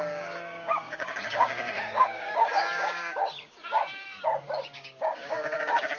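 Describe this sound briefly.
Sheep bleating over and over, long wavering calls overlapping one another.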